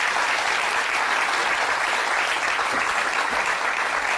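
Talk-show studio audience applauding steadily, greeting a guest's entrance onto the stage.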